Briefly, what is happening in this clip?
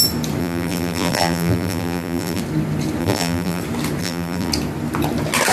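Rhodesian Ridgeback chewing raw pork baby back ribs: wet, squishy chewing broken by irregular sharp cracks of bone.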